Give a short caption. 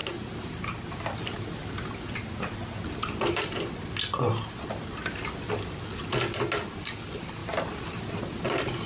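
Close-miked sounds of taking pills and drinking: scattered mouth clicks, swallows and straw sips, with small taps of cups and containers on the table, over a low steady hum.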